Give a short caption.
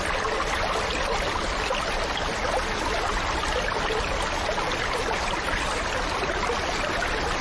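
Running water from a stream: a steady, even rush with a fine crackle and no change in level.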